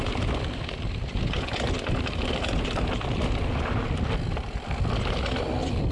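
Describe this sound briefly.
Mountain bike riding over dirt singletrack: a steady rumble of tyres and wind buffeting the camera microphone, with frequent rattling clicks from the bike over rough ground.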